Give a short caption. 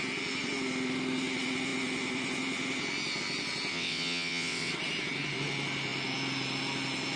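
Small engine-driven concrete needle vibrator running steadily while its needle is worked into freshly poured slab concrete to compact it, giving a continuous engine drone with a high whine over it.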